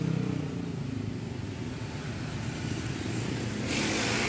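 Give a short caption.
Busy road traffic: cars, scooter-type motorcycles and minibuses driving past close by, engines running and tyres on the road.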